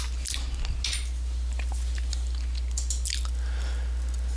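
A few faint, short clicks from a computer keyboard and mouse being worked, three in the first second and one more about three seconds in, over a steady low hum.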